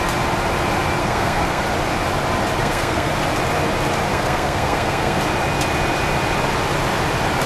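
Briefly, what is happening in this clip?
Steady cabin noise on the upper deck of an Alexander Dennis Enviro 500 double-decker bus cruising at highway speed: an even road and wind rush with a faint steady hum and occasional light clicks.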